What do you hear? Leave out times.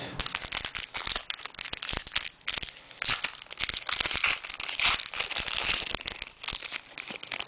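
Foil wrapper of a trading-card pack being torn open and crinkled.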